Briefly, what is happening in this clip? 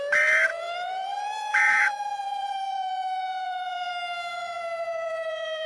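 A siren wail in the style of a civil-defense siren.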